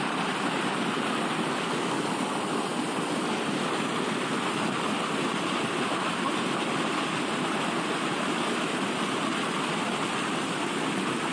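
Water gushing down a plastic-lined chute into a lake, a steady rush and splash as a load of live fish is released to stock the lake.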